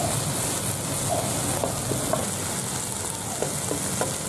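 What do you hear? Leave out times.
Land snails in their shells sizzling as they are stir-fried in a wok, with a wooden spatula scraping the pan and shells clicking against the metal.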